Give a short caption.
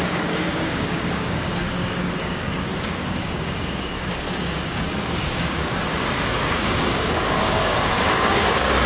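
City road traffic: a steady rumble of cars driving past on a multi-lane street, with several vehicles swelling up as they pass close and fading away again.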